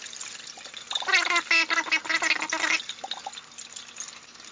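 Beef broth trickling out of a small drilled hole in an upturned metal can into a sink. A louder pitched sound, one steady note, comes in about a second in and lasts nearly two seconds.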